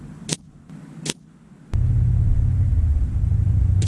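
Air Arms S510 Ultimate Sporter .177 PCP air rifle firing slugs: four short sharp cracks about a second apart, the third fainter. From about two seconds in, a loud low rumble runs under them.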